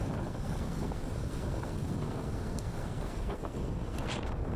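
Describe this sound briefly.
Loud, steady wind rush buffeting the microphone of a handheld camera on a bicycle descending a hill at speed.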